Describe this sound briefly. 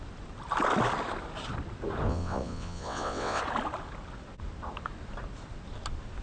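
Wooden paddle stroking through pond water beside a small flat-bottomed boat, several swishes and sloshes. Later come a few sharp knocks.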